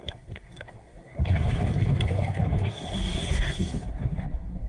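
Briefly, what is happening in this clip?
Scuba diver breathing through a regulator underwater.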